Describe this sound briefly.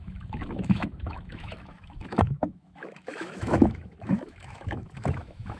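Jet ski engine running under way with wind and spray noise, holding a steady pitch.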